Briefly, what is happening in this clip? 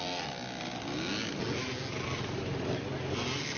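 Several dirt bike engines running together, revving up and down in short rises and falls over a steady low drone.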